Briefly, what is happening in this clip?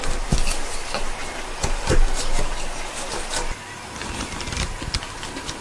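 Hand-pushed wood chisel cutting into a log, with scraping cuts and scattered sharp clicks as wood chips break away.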